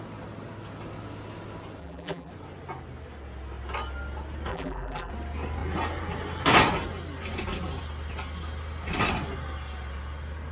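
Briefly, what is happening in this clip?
Caterpillar D7G crawler bulldozer's six-cylinder diesel engine running steadily under load, with irregular sharp knocks and cracks as its rear ripper tears into rock and earth.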